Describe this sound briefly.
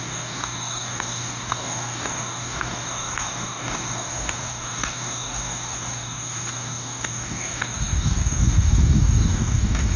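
Steady high-pitched chorus of insects in tropical forest.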